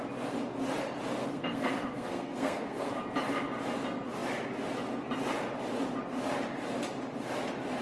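Plate-loaded angled leg press sled sliding along its rails under load, a rhythmic rubbing scrape of about three pulses a second.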